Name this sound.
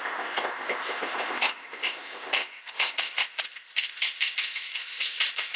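brushwood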